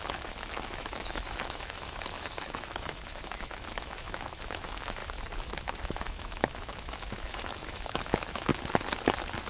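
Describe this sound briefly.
Rain pattering steadily on an umbrella, a dense spray of small drop taps.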